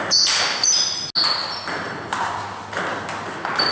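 Table tennis rally: the celluloid-type ball clicking sharply off the rubber bats and the table in quick succession, each hit with a short high ping, about one to two hits a second.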